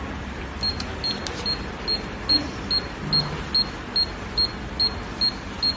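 Minipex apex locator beeping: short, high single-pitch beeps repeating steadily at about two and a half per second, starting about half a second in. The beeping is the locator's audible signal of the endodontic file tip's depth in the canal.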